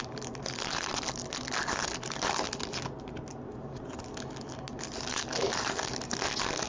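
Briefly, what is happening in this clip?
Foil wrappers of 2015 Topps Chrome football card packs being torn open and crinkled, one pack after another.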